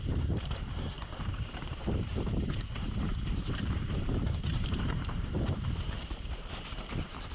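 Mountain bike running fast down a rough dirt trail: wind buffeting the microphone, tyre noise and an irregular clatter of knocks as the bike hits bumps.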